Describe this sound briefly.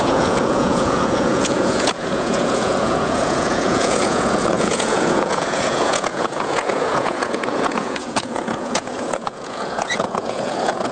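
Skateboard wheels rolling over concrete with a steady rumble.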